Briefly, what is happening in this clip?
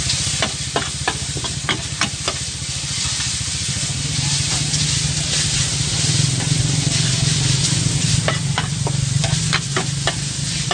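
Instant noodles and bean sprouts sizzling on a large flat iron pan, with a steady low hum underneath. A metal spatula scrapes and clicks against the pan in repeated bunches as the noodles are stir-fried.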